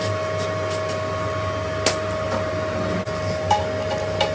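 A steady hum with one constant tone, broken by a few light, sharp clicks and taps, the sharpest about two seconds in.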